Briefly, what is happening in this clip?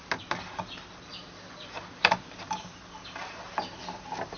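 Small rusty steel vise parts clinking and knocking as they are dropped into a plastic tub of rust remover and against each other.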